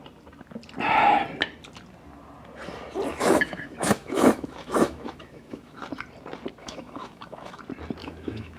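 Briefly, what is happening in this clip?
Close-miked eating of instant ramen noodles: wet chewing clicks and lip smacks throughout.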